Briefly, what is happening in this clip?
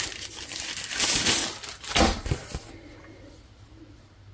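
Packaging and paper being handled.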